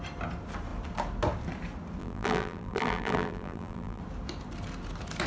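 A desktop wire-binding machine and a freshly wire-bound notebook being handled. There are a few light clicks and taps, then three sharp clacks in quick succession about two seconds in, and one more near the end.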